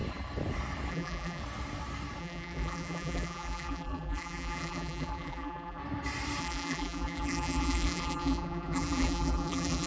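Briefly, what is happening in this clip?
Diesel freight locomotives approaching, their low engine rumble growing steadily louder, with a steady whining tone running underneath.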